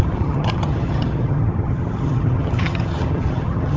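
Steady low rumble of wind on the microphone, with a few light clicks and rustles as fishing line from an ice-fishing tip-up is pulled in by hand over the hole.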